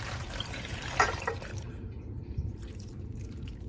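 Thick chili and soy seasoning sauce poured from a bowl into a stainless steel pot over crab pieces and onions, splashing and trickling for about two seconds before it stops.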